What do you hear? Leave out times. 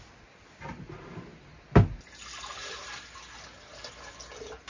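Water running from a tap into a sink in two stretches.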